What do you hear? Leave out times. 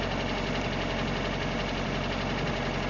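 A steady low engine hum, as of a motor idling, unchanging throughout, with a steady high hiss above it.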